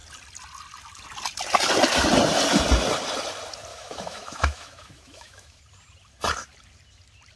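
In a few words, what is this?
dog splashing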